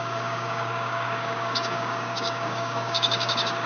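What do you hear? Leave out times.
Metal lathe running steadily while a boring bar rough-bores a bronze hub blank.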